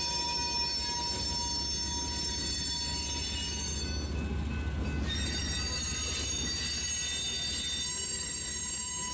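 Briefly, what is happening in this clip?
Freight train of covered hoppers and tank cars rolling slowly past, its wheels squealing in several steady high-pitched tones over a low rumble.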